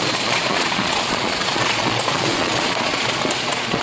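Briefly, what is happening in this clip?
Paper-PE laminated centre-seal bag-making machine running: a steady dense mechanical clatter.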